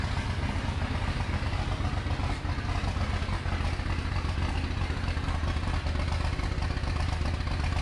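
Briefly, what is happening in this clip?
First-generation Cummins 5.9-litre inline-six diesel in a 1976 Ford highboy, running steadily on a cold start, its first in ten years.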